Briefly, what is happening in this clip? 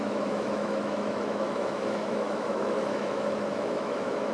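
Steady machinery drone of a car ferry's engines and ventilation heard on deck: an even hum with a couple of held tones over a constant rushing noise.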